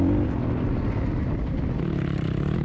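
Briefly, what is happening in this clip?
Motocross dirt bike engine heard from on board, revving up and dropping off again and again as the rider works the throttle and gears around the track.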